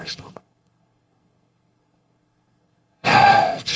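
A man's heavy sigh: one long breathy exhale about three seconds in, following a muttered word and a stretch of silence. It is a sigh of exasperation.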